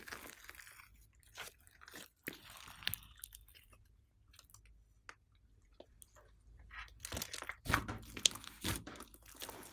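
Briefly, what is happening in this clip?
A large lump of sticky, foamy slime being squished, stretched and folded by hand, giving clusters of sharp wet clicks and pops.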